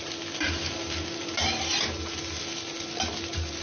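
Oil sizzling steadily in a kadhai as fried steamed masoor dal fritters are scooped out with a spatula, the spatula knocking against the pan about four times.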